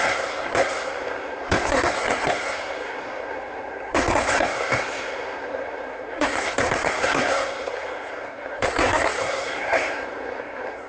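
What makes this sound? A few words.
fireworks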